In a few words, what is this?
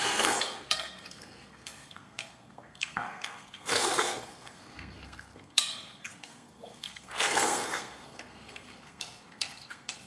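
slurping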